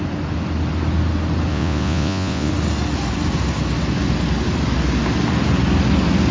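Distant jet noise from an Airbus A320-214's CFM56-5B turbofan engines: a steady rushing rumble that grows slowly louder as the airliner approaches. A steady low hum runs underneath.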